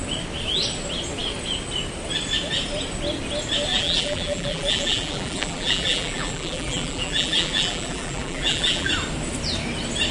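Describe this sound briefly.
Wild forest birds calling: many short repeated chirps and rapid trills throughout, with a lower pulsed call now and then.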